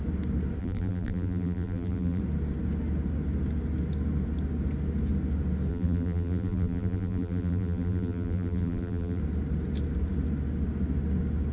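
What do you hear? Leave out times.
Cabin noise of a Boeing 787-9 with Rolls-Royce Trent 1000 engines taxiing onto the runway: a steady low engine and airframe rumble.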